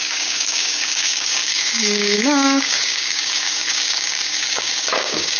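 Food sizzling steadily in hot oil in a kadai. A short voiced hum comes about one and a half seconds in, and a couple of light clicks near the end.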